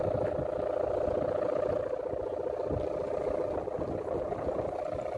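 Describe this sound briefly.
Kite hummer (sendaren) with a 0.25 mm plastic (mika) ribbon stretched on a bow above a large bat-shaped kite, droning steadily in the wind with a buzzing, helicopter-like tone. Wind buffets the microphone underneath.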